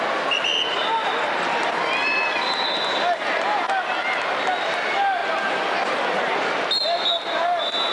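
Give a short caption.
Crowd chatter in a gymnasium: many overlapping voices with no single speaker standing out, and short high-pitched tones now and then.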